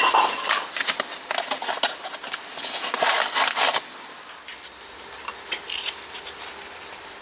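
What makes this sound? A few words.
tools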